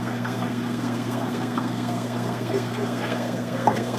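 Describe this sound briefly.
Front-loading washing machine in its wash cycle: water and laundry sloshing in the drum over a steady motor hum.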